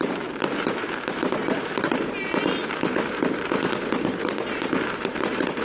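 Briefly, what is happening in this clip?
Fireworks going off in a dense, continuous barrage.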